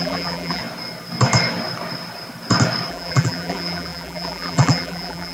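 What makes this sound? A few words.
computer mouse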